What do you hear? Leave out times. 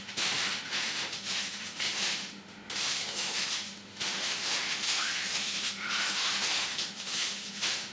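Brown paper grocery bags rustling and crinkling loudly and irregularly as groceries are pulled out of them.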